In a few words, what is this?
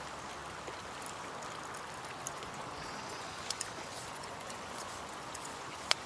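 stream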